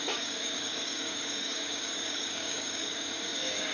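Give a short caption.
Steady high-pitched trilling of insects.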